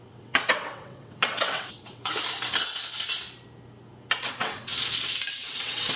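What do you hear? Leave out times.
Metal flatware (forks, spoons and knives) clinking and clattering as a jumbled pile is picked through and sorted by hand, in bursts with short pauses between them.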